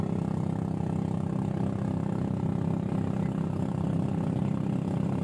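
Motorboat engine running steadily, a loud low drone with many evenly spaced overtones, pulling the floating bamboo cottage raft through the water.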